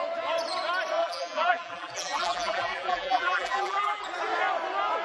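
Basketball bouncing and sneakers squeaking on a hardwood gym floor during a drill: a constant overlapping chatter of short, shrill squeaks with sharp ball thumps among them, in a large echoing gym.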